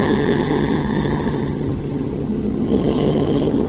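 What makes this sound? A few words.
breathing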